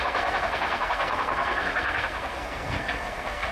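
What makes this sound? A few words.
steam locomotive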